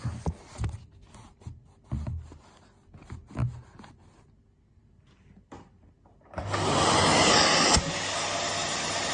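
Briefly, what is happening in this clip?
Scattered clicks and knocks of LEGO parts being handled.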